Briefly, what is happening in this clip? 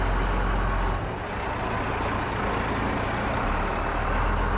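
Allis-Chalmers 7045 tractor's diesel engine running steadily close by as the tractor moves about, with a deep uneven rumble from wind on the microphone.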